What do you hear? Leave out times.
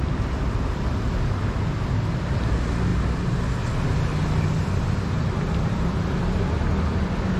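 Steady city street ambience: a continuous rumble of road traffic with no break.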